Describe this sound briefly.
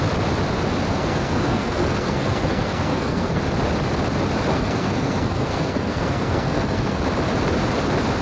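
Loud, steady wind and road noise from a vehicle travelling at highway speed, with wind rushing over the microphone.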